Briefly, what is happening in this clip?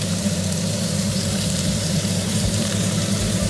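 Pork intestine (isaw) barbecue skewers sizzling steadily on a hot stove while being basted with annatto oil.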